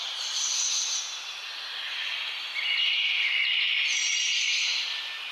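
A dense chorus of many small birds chirping and singing together, swelling louder about halfway through.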